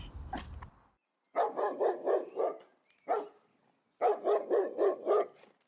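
A dog barking in two quick runs of about five barks each, roughly four a second, with a single bark between them.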